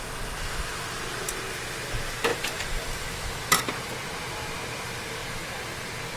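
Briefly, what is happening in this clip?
Steady fan noise at a street-food stall.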